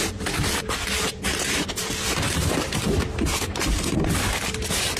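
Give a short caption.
Plastic-wrapped tissue and wet-wipe packs crinkling and rustling as they are handled and set down one after another in stacks on a shelf, a dense, unbroken run of rustles and soft taps.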